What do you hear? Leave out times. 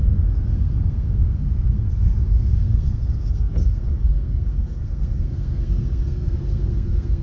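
Low, steady rumble of a car driving slowly, heard from inside the cabin.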